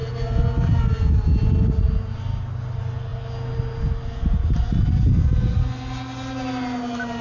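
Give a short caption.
Twin electric brushless motors and propellers of an RC flying wing (Turnigy 2826 2200 kV motors on a Ritewing Nano Drak 28) whining as it flies around overhead, the pitch sliding up and down with throttle and passes.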